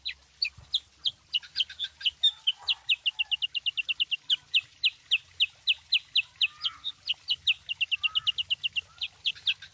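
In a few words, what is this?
bulbul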